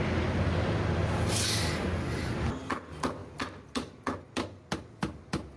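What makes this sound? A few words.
bus engine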